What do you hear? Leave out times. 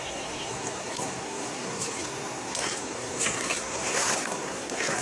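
Shallow river water running steadily over rocks.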